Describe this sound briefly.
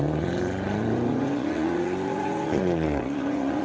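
Porsche 958 Cayenne Turbo's twin-turbo V8 through a valved Fi Exhaust catback and catless downpipes, blipped in about ten quick free revs, with a sharp crack near the top of many of them.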